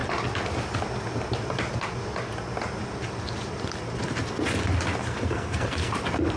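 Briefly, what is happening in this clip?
Puppies' paws pattering and scratching on puppy pads and floor, a scatter of small clicks and rustles.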